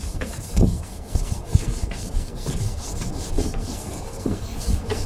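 Irregular rubbing and scraping with scattered soft knocks.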